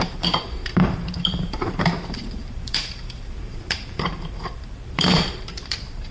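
Light clicks and taps of 3D-printed plastic rings and bands being popped apart and handled, with one louder, longer scrape-like snap a little past four and a half seconds in.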